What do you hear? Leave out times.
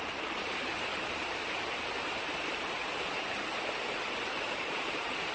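A domestic cat purring steadily, in a low rhythmic rumble.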